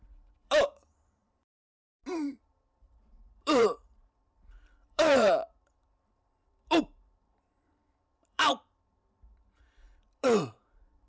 Speech > Solo speech
VOXEfrt-Blue Snowball Microphone, CU Grunts, Efforts Nicholas Judy TDC
Grunts and efforts.